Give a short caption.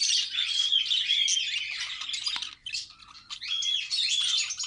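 Budgerigars chattering and warbling without pause, a dense run of quick chirps and warbles: the chatter of a courting pair.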